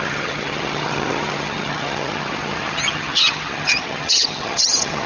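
Baby pig-tailed macaque screaming in a series of short, high-pitched shrieks, about two a second, starting about three seconds in, over a steady background hiss.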